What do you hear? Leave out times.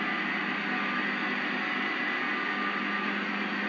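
Lionel Legacy O-gauge ES44AC diesel locomotives pulling a long freight at track speed: a steady whir and rumble of motors and wheels on three-rail track, mixed with the locomotives' sound-system diesel engine drone.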